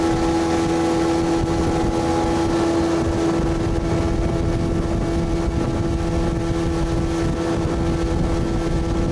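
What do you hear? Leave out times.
Motorboat engine running at a steady high speed, with wind on the microphone.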